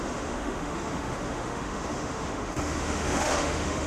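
Steady road and engine noise inside a moving Volkswagen T4 camper van, with a low hum growing stronger about two and a half seconds in and a brief rushing swell shortly before the end.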